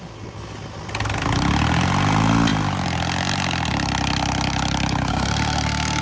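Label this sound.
tractor engine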